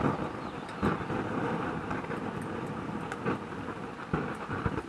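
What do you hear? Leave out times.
Steady crackling, rumbling noise with scattered sharp clicks as molten metal is poured into an investment-casting flask and the mold bubbles and spits. The bubbling is the sign of a mold that had not been burned out long enough.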